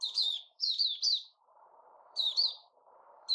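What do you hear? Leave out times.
White-eye calling in its cage.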